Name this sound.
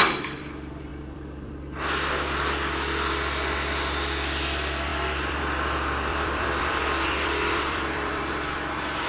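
hammer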